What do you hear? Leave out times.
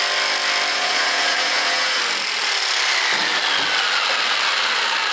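Corded jigsaw cutting through the cured resin-and-fiberglass edge of a mold, the blade and motor running steadily.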